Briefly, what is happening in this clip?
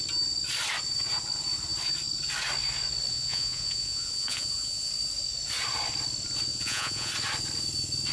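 Steady high-pitched insect drone throughout, with bricklaying noises over it: sharp taps of a hammer and trowel setting hollow clay bricks into cement mortar, scattered irregularly.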